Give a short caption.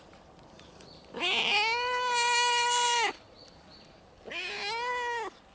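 Black-and-white cat meowing loudly and piercingly while being stroked.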